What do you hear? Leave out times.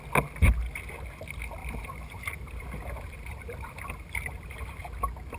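Kayak paddling: water splashing and dripping from the paddle strokes close to the hull.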